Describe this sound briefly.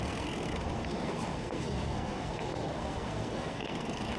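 Diamondback Atroz 3 mountain bike rolling along a dirt singletrack: steady tyre noise on the dirt with chain and frame rattle, and wind on the action camera's microphone.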